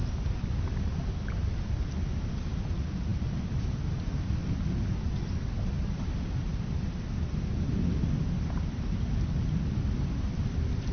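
Insects chirring in one steady high-pitched drone, over a low steady rumble.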